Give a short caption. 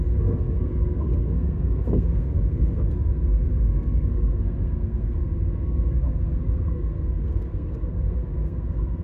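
Car driving, heard from inside the cabin: a steady low rumble of engine and road noise, with a few brief knocks.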